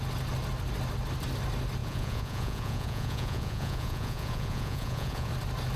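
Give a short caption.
Racing lawn mower's Briggs & Stratton twin-cylinder engine running steadily as the mower drives along, an even, low-pitched engine sound that does not rise or fall.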